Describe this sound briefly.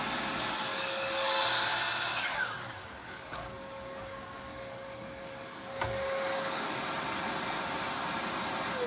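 A DeWalt 12-inch sliding miter saw and a Ridgid shop vacuum run together.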